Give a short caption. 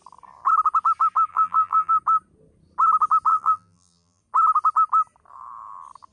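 Zebra dove (local perkutut) cooing.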